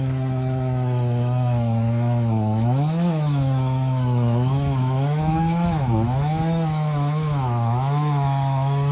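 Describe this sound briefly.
Two-stroke chainsaw running at high revs and cutting through the trunk of a fallen tree.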